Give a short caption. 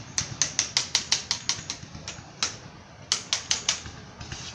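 Metal template of a rotating cement-pot mould scraping over wet cement as it is worked around the pot.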